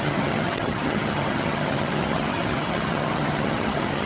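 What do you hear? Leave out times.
Steady rush of muddy floodwater running down a street, with rain, heard from inside a car.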